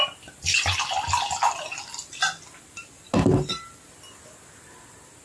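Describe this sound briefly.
A wine bottle clinks against a red wine glass.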